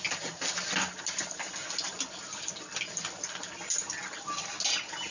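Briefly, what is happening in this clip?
Cooking oil poured from a plastic bottle into a kadai over bay leaves, with a steady hiss and scattered sharp crackles and clicks.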